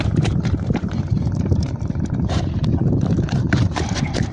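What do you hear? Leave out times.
Gill net being hauled in by hand over the side of a wooden boat and a fish worked free of the mesh: rustling, clicks and knocks over a steady low rumble.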